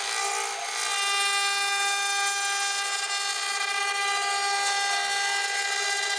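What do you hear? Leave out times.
The 1.5 kW spindle of a JCUT 1212A CNC router engraving letters into a wood board: a steady high whine with the rasp of the cutting bit, its tone shifting several times as it cuts.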